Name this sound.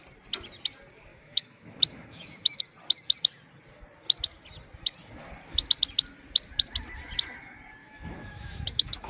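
goldfinch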